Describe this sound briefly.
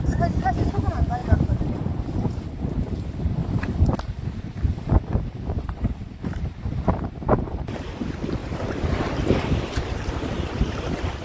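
Wind rumbling on the microphone, with sea water washing over rocks.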